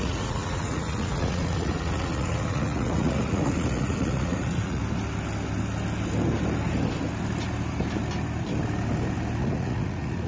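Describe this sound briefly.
Diesel tractor engines running steadily under load as a Swaraj 735 tractor hitched to a loaded trolley tows a Massey Ferguson tractor that is stuck in mud.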